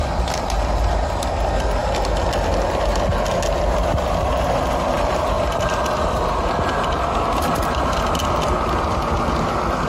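Model garden-railway locomotive's motor and gears running steadily as it hauls two small wagons along the track, with the wheels clicking now and then over the rail.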